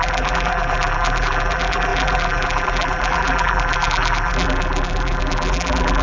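The inboard engine of a 44-foot Sea Ray cruiser idling: a steady low running sound with a constant hum. A rushing noise over it stops about four seconds in.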